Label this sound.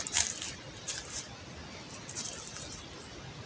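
fabric rustling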